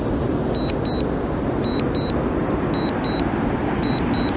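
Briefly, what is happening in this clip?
A steady rushing noise.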